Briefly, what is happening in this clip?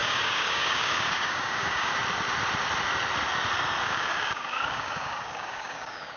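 Electric drill boring a hole into a wall at full speed.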